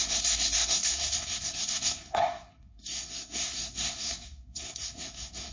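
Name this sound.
nail file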